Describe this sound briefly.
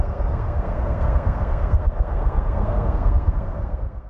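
Road noise of a moving car, heard from inside.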